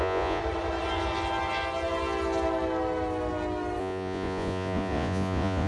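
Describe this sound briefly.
Diesel freight train passing close by.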